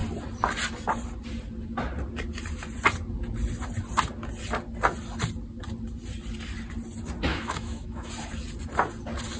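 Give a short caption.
Loose paper notecards handled by hand, picked up, leafed through and laid down on a pile: soft, irregular paper rustles and light taps.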